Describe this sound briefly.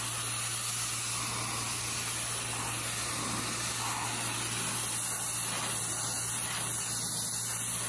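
Pressure washer jet spraying water against a jet ski's hull and seat: a steady, loud hiss with a steady low hum underneath.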